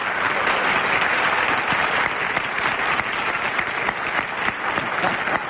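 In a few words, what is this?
applause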